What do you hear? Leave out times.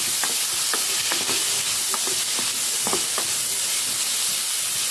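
Pork pieces sizzling as they fry in an electric cooker's non-stick pot, stirred with a wooden spoon that clicks against the pot now and then.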